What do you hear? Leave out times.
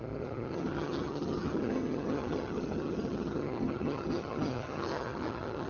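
Yamaha dirt bike engine revving up and down as it is ridden along a rough dirt trail, the pitch rising and falling with the throttle over and over. Rattling knocks from the bike come through a few times.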